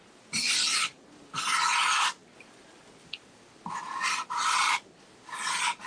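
Medium-tip acrylic paint marker drawing faintly across a painted surface in about six short scratchy strokes, each under a second, with a pause in the middle.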